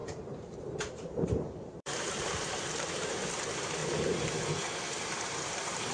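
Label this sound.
thunderstorm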